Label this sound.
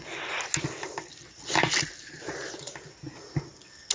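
fishing lure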